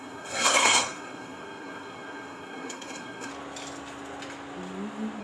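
Kitchen utensils clatter briefly about half a second in, with a ringing metallic clink, over a steady low hum.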